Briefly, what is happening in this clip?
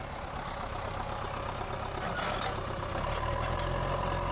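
JCB 3DX backhoe loader's diesel engine running.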